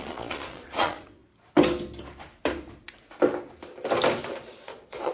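Irregular knocks and clanks from work on corrugated sheet-metal panels, about six or seven strikes, several with a short metallic ring.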